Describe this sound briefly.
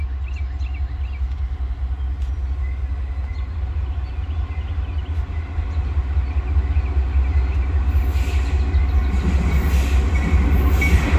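Norfolk Southern freight train approaching and passing close by.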